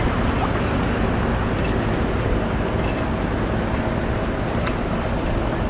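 Steady drone of a passing motorboat's engine over water and wind noise, its hum growing a little clearer in the second half.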